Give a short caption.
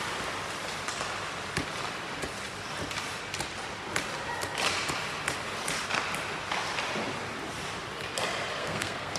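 Ice hockey in play: sharp clacks and knocks of sticks on the puck and ice and of the puck on the boards, scattered irregularly over a steady hiss of skates on the ice.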